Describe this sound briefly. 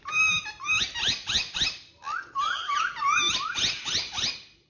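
Indian ringneck parakeets chattering: bursts of rapid, high-pitched chirping calls with quick pitch glides, several phrases with short pauses between them.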